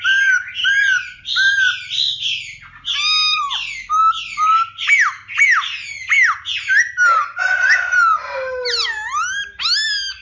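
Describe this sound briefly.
Laughingthrush singing: fast runs of loud, repeated whistled notes that glide in pitch, broken by harsh raspy calls.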